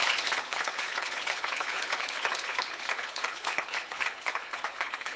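Audience applauding, starting suddenly as the piano piece ends and continuing steadily as a dense wash of hand claps.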